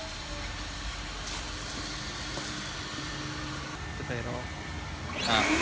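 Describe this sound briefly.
A self-serve car wash's handheld air-blower dryer running loud with a steady whine.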